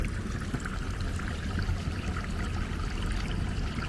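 Rainwater runoff trickling steadily along a shallow earth channel.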